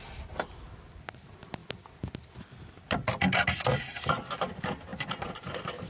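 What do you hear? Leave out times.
Handling noise at the truck's grille: scattered light clicks.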